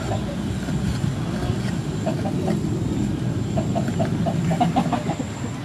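Chickens clucking in the background, in short repeated bursts, with soft knocks of a cleaver slicing raw beef on a wooden chopping board.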